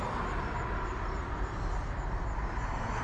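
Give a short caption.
The brushless motors of a GEPRC CineLog 35 FPV cinewhoop whine while it flies. The pitch rises and falls with the throttle, and the sound swells and fades several times as the drone moves about. Under it runs a steady low rumble.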